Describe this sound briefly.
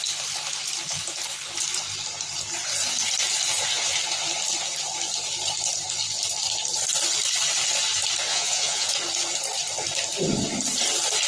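Cabbage Manchurian balls deep-frying in hot oil.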